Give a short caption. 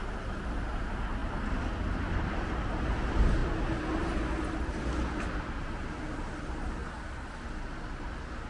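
Road traffic on a city street.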